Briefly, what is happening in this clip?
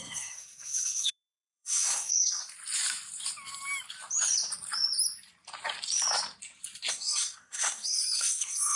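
Baby macaque giving repeated short, high-pitched squeals and chirps, about a dozen calls in irregular series.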